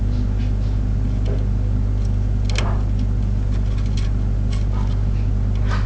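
Steady low hum under scattered faint crackles and ticks as a soldering iron presses desoldering braid onto fluxed solder joints, wicking out the old solder from a circuit board's holes.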